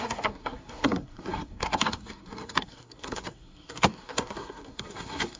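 Irregular clicks, knocks and rustling from a hand handling a Traxxas X-Maxx RC monster truck.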